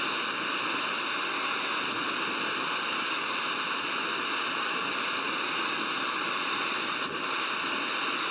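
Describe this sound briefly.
Small canister gas stove burning under a titanium mug: a steady, even hiss of the burner flame.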